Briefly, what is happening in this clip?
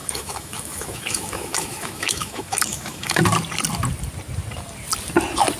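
Close-up eating sounds: irregular wet clicks and smacks of chewing, with fingers mixing rice and pork curry on a steel plate.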